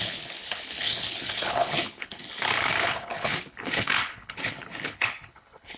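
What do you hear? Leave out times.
Small plastic Minis toy trains clattering down a plastic spiral track: a dense, irregular run of clicks and rattles.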